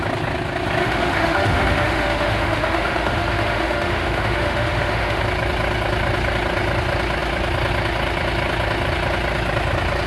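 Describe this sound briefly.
Mercedes-Benz SK 2024 truck's diesel engine idling steadily.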